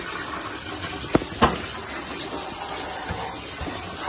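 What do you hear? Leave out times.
Water jetting from a hose into a flooded hole at the foot of a wall, splashing and gurgling steadily.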